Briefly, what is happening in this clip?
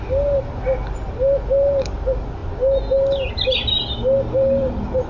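A dove cooing steadily in low three-note phrases.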